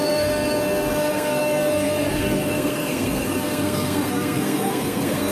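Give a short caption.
Chang Feng five-axis CNC router milling a curved wooden block: the spindle runs steadily with cutting noise as the tilting head moves around the piece.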